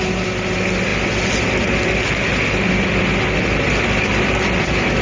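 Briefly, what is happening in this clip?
Massey Ferguson 4707 tractor's diesel engine running under load, driving a Baumalight CP572 brush cutter as it shreds brush: a steady engine hum over a dense rushing hiss.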